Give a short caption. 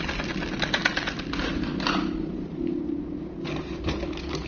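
Plastic toys clattering and rattling against each other as they are handled and moved in a cardboard box, in bursts of quick clicks and knocks, with a low steady hum underneath.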